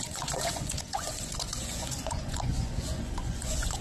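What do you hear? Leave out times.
Sand-and-cement chunks crumbling by hand into a plastic basin of water, with many small plops, splashes and drips, one after another.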